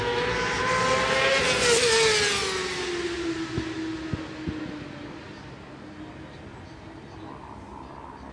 Brands Hatch GP Circuit, West Kingsdown, Longfield, UK - WSB 1998 ... Superbikes ... Qual ...
World Superbikes 1998 ... Superbikes ... qualifying ... one point stereo mic to minidisk ... the days of Carl Fogarty in his pomp ...